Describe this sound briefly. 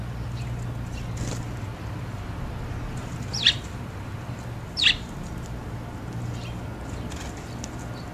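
House sparrows giving short, high chirps scattered throughout.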